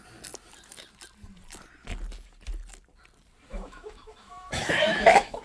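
Hard taco shells crunching as they are chewed, then from about four and a half seconds in loud dry heaving and gagging, a gag reaction to the taste of congealed pork blood.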